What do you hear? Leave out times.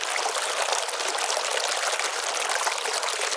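Water of a small pond stream running steadily.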